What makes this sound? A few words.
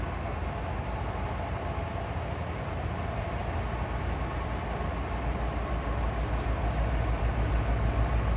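motor car engine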